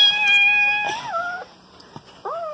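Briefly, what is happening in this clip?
Small black kitten meowing, a few long drawn-out meows one after another.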